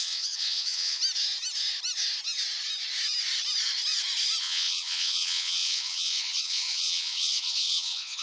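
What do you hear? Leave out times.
Several unfeathered baby caique parrot chicks screaming nonstop.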